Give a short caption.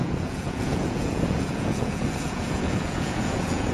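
Farm tractor's diesel engine running steadily under load while towing an earth scraper that is cutting and loading soil.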